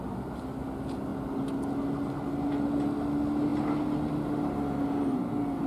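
Electric multiple unit's traction motors humming with a steady pitched whine that drifts slightly upward as the train moves. A second, higher whine joins about two-thirds of the way in.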